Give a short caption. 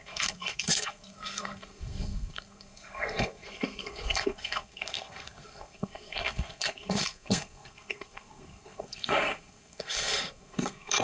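A person eating close to the microphone: chewing with sharp, crisp crunches and mouth clicks at irregular intervals.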